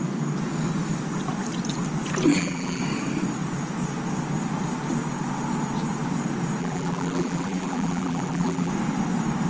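Pool water lapping and sloshing as hands work under the surface at the pool wall, a steady low wash with two light clicks, one about two and a half seconds in and one at the very end.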